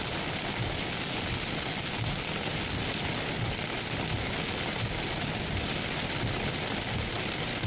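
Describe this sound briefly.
Heavy rain falling on a car's roof and windshield, heard from inside the cabin as a dense, steady patter of countless drops.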